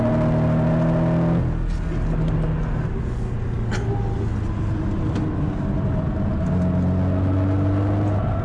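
Porsche 718 Boxster's engine heard from inside the cabin on track: pulling steadily, easing off about one and a half seconds in, then pulling again from about seven seconds in with the pitch climbing slightly. A single faint click about four seconds in.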